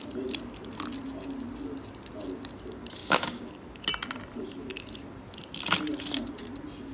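Aluminium foil wrapper crinkling and tearing as it is peeled off a chocolate egg, with a couple of sharp clicks.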